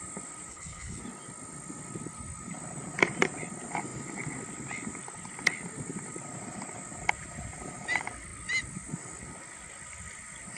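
Whiskered terns calling from a resting flock: short, sharp calls scattered through, some in quick pairs, the loudest about three seconds in. A steady high-pitched hum runs underneath.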